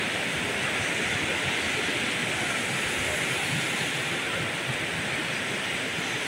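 Steady, even rushing of surf and shallow seawater, without breaks or distinct surges.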